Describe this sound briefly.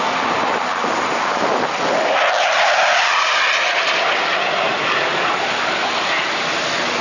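Military jet fighters making low passes, a loud continuous jet roar whose pitch sweeps up and down in a phasing whoosh as the aircraft go by.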